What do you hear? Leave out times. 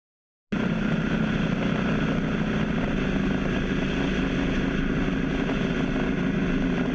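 BMW R 1200 GS flat-twin engine running steadily at motorway cruising speed with wind rush, heard from a camera mounted on the bike.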